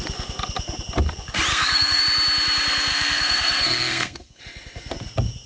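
Cordless drill spins up with a rising whine, runs steadily for about three seconds, then stops, driving a screw that fixes a plastic pegboard tile to the wall.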